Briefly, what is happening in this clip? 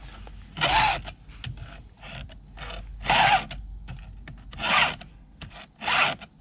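Stihl 2-in-1 file sharpener being pushed along a dull Stihl MS170 chainsaw chain, its round and flat files rasping on the cutters.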